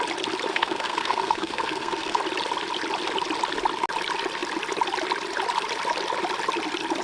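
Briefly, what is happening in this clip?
Running water of a rocky stream, mixed with food frying in a wok and being stirred, with scattered knocks of the utensil against the pan.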